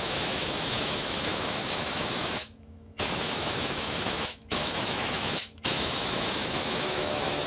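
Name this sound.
air blow gun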